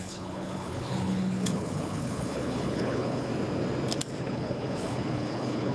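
Steady metro-station background noise. Two short low buzzing tones sound near the start, and a sharp click about four seconds in as the elevator call button is pressed.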